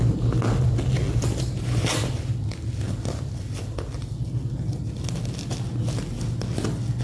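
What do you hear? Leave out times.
Black plastic parcel wrapping crinkling and rustling as it is pulled at and cut open.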